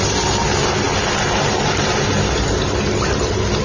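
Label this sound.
pouring milk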